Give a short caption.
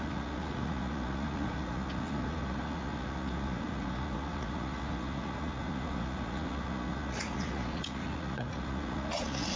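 Close-up eating sounds: scattered clicks and crackles of chewing and tearing kubos flatbread and pizza.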